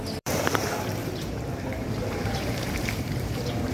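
Swimming-pool water sloshing and splashing as children wade and swim, over a steady low rush like wind on the microphone. The sound drops out completely for an instant about half a second in.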